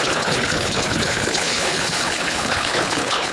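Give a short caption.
Skateboard wheels rolling over brick paving, a steady rattling rumble.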